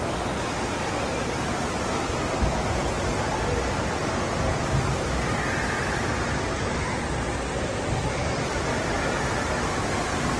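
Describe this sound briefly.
Steady rush of moving water and crowd noise filling an indoor water park hall, with faint voices of swimmers mixed in.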